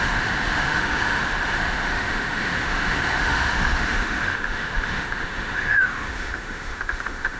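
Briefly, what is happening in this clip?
Snowboard sliding fast down a packed, groomed slope: a steady scraping hiss of the board on snow mixed with wind noise on the microphone.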